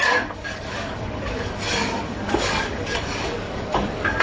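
Steady background rumble with faint voices, and two sharp metal clinks near the end as steel meat hooks strike the metal hanging rail.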